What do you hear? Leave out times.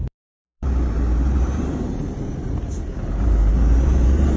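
Heavy diesel construction machinery running, its engine rising and falling with load.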